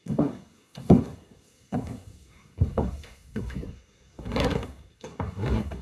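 Footsteps climbing a wooden staircase, a heavy step about every half second to second, the boards knocking underfoot; the steps in the second half are louder and longer.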